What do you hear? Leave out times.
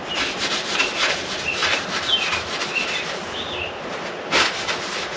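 Rag damp with rubbing alcohol wiped back and forth over an ABS plastic window louver: a quick run of scrubbing strokes, with short, high, falling squeaks here and there.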